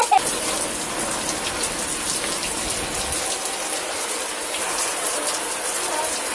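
Outdoor shower head spraying water that patters down steadily onto people and the ground, sounding like rain. A brief voice cuts in at the very start.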